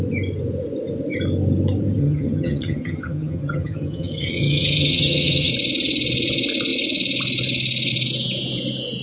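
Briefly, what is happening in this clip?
Shallow water running over a concrete creek bed.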